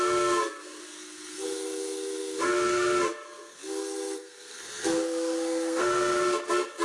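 Steam locomotive's chime whistle blown loudly by its cab cord: a chord of several tones held in long blasts, swelling and easing as the pull changes, then two short toots near the end. It is played as the railroad grade-crossing signal of two long, one short and one long.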